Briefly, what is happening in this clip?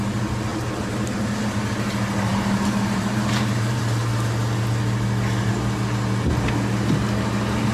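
Vehicle idling with a steady low hum.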